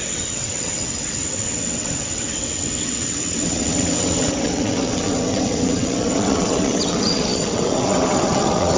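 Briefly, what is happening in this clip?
Outdoor ambience: a steady hiss with a few short bird chirps and a thin, steady high insect drone.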